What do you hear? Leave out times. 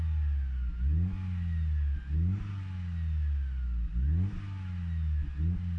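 Mercedes-Benz SLK 200 Kompressor's supercharged four-cylinder engine, heard at the exhaust, idling steadily.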